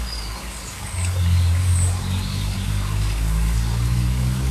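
A low steady droning hum, growing louder about a second in, with a few faint high bird chirps above it.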